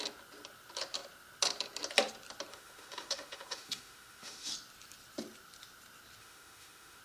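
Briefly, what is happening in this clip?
Small hard plastic parts clicking and tapping irregularly as a plastic steering nozzle is handled and fitted onto an RC jet boat's jet pump, with a faint steady high hum underneath.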